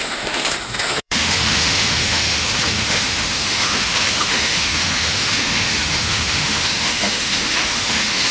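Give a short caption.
Hail and rain falling hard, a dense steady hiss of hailstones striking the ground and paving. It is quieter.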